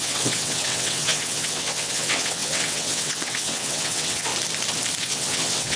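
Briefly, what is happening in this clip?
Small hail mixed with rain pelting down, a steady dense patter full of sharp little ticks.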